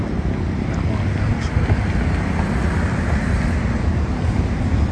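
Steady outdoor background noise, a low rumble with a fainter hiss above it, holding level throughout.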